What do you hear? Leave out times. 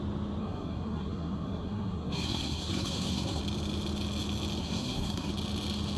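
A steady low machine hum.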